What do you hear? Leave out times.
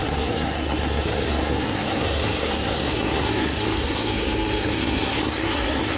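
Kubota B2601 compact tractor's three-cylinder diesel running steadily under load, driving a Land Pride B2782B front snowblower through its mid PTO as it chews through deep snow and throws it out the chute.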